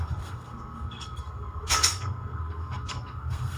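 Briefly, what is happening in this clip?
Plastic-bagged packs rustling and clicking against metal display hooks as they are handled and hung on a shop rack, with four sharper clicks spread through and a steady hum underneath.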